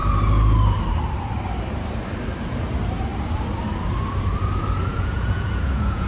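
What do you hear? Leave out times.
Emergency vehicle siren in a slow wail.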